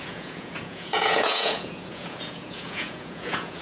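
A short metallic scrape and clatter as the fittings of a stopped table saw are handled on its cast-iron top. It comes once, suddenly, about a second in, and lasts under a second; the saw blade is not running.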